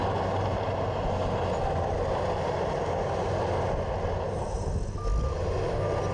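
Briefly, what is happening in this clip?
Shantui crawler bulldozer's diesel engine running steadily as the dozer pushes soil and moves about.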